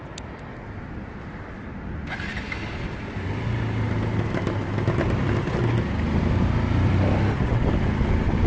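Motorcycle pulling away and accelerating. A quieter spell gives way, about two and a half seconds in, to an engine note that grows steadily louder and rises slightly in pitch over a swelling rush of road and wind noise.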